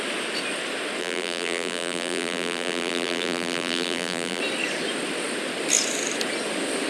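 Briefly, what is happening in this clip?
Steady low outdoor rumble.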